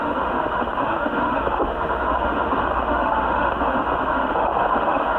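Steady hiss of the Apollo 11 air-to-ground radio link, boosted in volume, with one sharp click about two seconds in.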